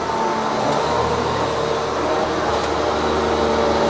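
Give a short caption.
Tigercat 1075B forwarder heard from inside its cab: the diesel engine drones steadily under a hydraulic whine that comes and goes as the crane and grapple are worked.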